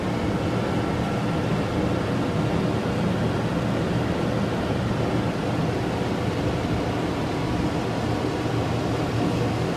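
Blower Door 3 fan running steadily at high speed, depressurizing the house for a blower door test: a steady rush of air with a low motor hum.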